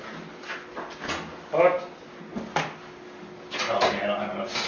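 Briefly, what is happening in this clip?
Irregular knocks, bumps and rattles of a large wooden crate being tilted and moved on a cart, coming in scattered bursts.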